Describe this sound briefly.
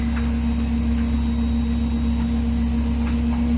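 Privileg Dynamic 7660 front-loading washing machine spinning: a steady hum and whine from its brushed motor and turning drum.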